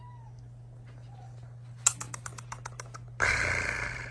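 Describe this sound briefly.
British shorthair kitten meowing.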